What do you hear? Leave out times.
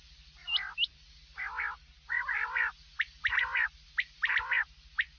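Quail calling.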